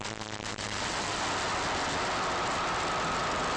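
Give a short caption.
Motorcycle engine running under wind rush, recorded by an onboard camera, loud and distorted throughout.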